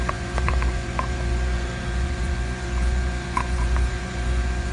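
A few faint clicks of fingers working a snap-on plastic bottle lid that will not pop off, over a steady low hum.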